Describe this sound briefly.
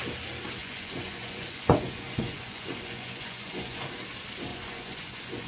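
Butter sizzling in a hot pan, a steady hiss, with a few sharp knocks of cookware along the way.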